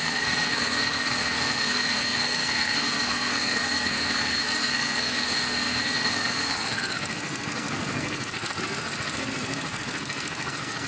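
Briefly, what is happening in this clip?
Toyota Soluna's four-cylinder engine idling under an open hood.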